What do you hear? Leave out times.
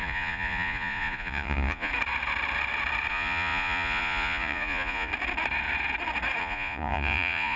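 Small electric motor and gears of a toy RC Ferrari car whining, the pitch rising and falling over and over as it speeds up and slows down. Underneath, the wheels rumble over a wooden floor, with a few short knocks.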